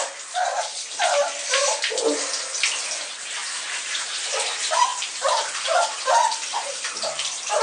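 Water spraying from a handheld shower head onto a puppy and the shower floor, a steady hiss. A string of short, high whine-like sounds comes over it.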